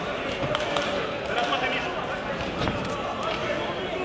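A few sharp thuds from a kickboxing bout in the ring, over indistinct voices of the people in the hall.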